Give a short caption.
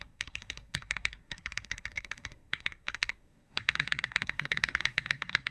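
Custom mechanical keyboard being typed on: a Geon Works F2-84 with an aluminium plate, lubed Zaku switches and GMK doubleshot ABS keycaps.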